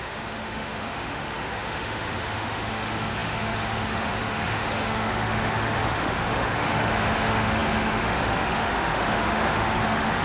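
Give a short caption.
Tugboat diesel engine running as the boat approaches and passes close by.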